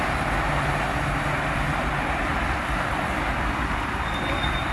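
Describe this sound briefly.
Steady outdoor rumble and hiss with no distinct events.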